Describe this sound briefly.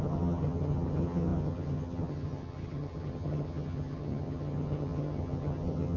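Rolling thunder rumbling low and continuously, swelling and fading several times, with rain falling.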